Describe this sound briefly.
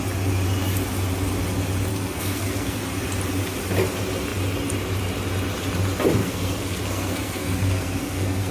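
Tomato paste cooking in oil in a pan, with a steady low hum underneath and a few soft scrapes of a steel spoon.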